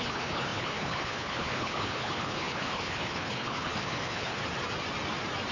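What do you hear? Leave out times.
Steady rain falling, an even unbroken hiss.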